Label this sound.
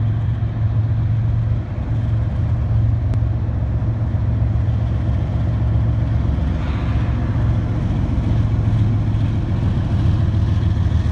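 diesel locomotive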